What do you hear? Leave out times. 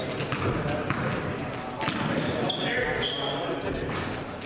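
Live basketball game sound in a large gym: a basketball bouncing on the hardwood floor, short high sneaker squeaks, and players' indistinct calls and voices echoing around the hall.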